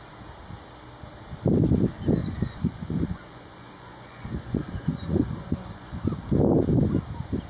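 Wind buffeting the microphone in irregular gusts, strongest about two seconds in and again near seven seconds. Faint high bird chirps in the background between the gusts.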